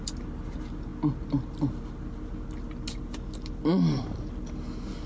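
A person chewing red velvet cake with small wet mouth clicks, and short hummed "mm" sounds of enjoyment: three quick ones about a second in and a louder, longer one about three and a half seconds in.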